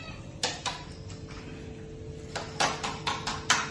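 Metal cooking utensils clinking against a wok and a metal colander: a couple of taps about half a second in, then a fast run of sharp clinks, several a second, starting near the end, as boiled tomatoes and chillies are scooped and moved.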